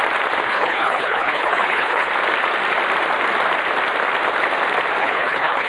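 Steady applause from a large crowd of many hands clapping together.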